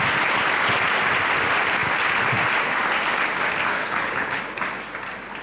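A congregation applauding, the clapping fading away gradually over the last few seconds.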